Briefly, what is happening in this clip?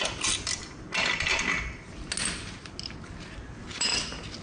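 Metal hand tools clinking and clattering in several short bursts of sharp clicks, as they are handled while the motorcycle's rear wheel is being taken off.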